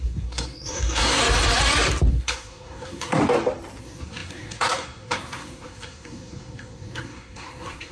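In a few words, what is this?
cordless drill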